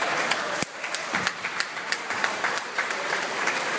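Crowd applauding in a hall: steady clapping with many sharp individual claps standing out.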